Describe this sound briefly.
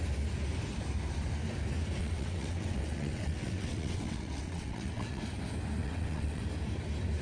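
Freight cars of a mixed train rolling past at close range: a steady, loud rumble of steel wheels on the rails that carries on unbroken.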